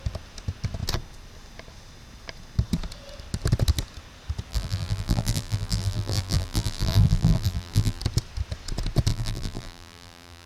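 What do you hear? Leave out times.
Computer keyboard being typed on, heard faintly as irregular runs of sharp key clicks.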